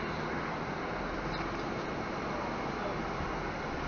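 Steady engine and road noise of a 2018 Nova Bus LFS diesel transit bus under way, heard from inside the passenger cabin.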